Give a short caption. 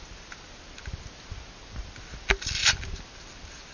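Buckles of Alpinestars Tech motocross boots being fastened by hand: a few sharp clicks as buckles snap shut.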